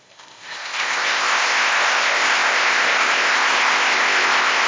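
Large audience applauding: a few scattered claps, swelling within about a second into steady applause.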